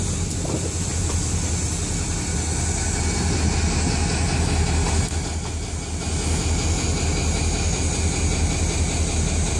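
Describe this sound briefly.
Freight train in motion.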